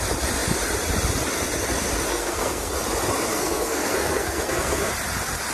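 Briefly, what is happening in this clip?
Wind buffeting the microphone, a gusty low rumble over a steady outdoor hiss.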